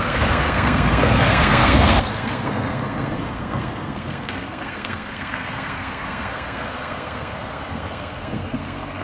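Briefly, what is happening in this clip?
Cars and vans driving through a shallow ford one after another, their tyres sloshing and spraying water.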